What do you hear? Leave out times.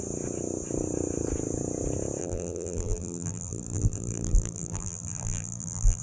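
Insects chirring steadily in the surrounding trees.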